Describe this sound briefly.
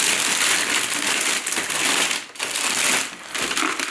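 Packaging being unpacked by hand: a cardboard box and a clear plastic bag crinkling, rustling and crunching, with frequent sharp crackles.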